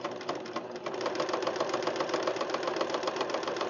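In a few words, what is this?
sewing machine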